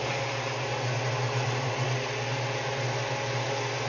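Steady low hum of a running motor with an even hiss over it, and one short click right at the start.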